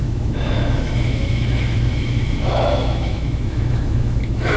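A person breathing out heavily through the nose, once about two and a half seconds in and again near the end, while a massage roller is pressed into his upper back. A steady low hum runs underneath.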